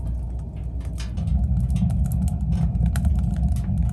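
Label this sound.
wood fire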